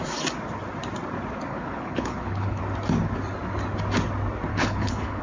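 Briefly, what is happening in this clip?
Fingernails and scissor tips picking and scraping at the packing tape on a cardboard box: scattered clicks and taps.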